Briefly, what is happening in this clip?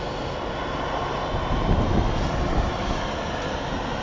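Heavy site machinery running steadily: a Portafill MR-6 tracked screening plant working alongside a Screenpod S45 dust cannon's fan.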